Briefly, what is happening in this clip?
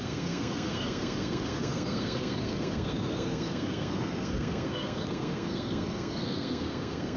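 A flock of small birds feeding, giving many short, rapid chirps and twitters over a steady low rumble of background noise.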